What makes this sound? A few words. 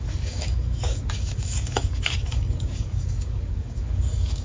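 plastic sheet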